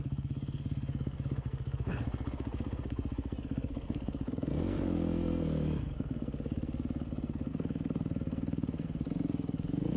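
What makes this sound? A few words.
dirt bike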